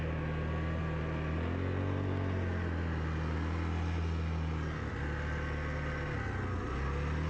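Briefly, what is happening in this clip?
Small all-terrain vehicle engine running under load while being ridden, its engine speed rising and falling again and again.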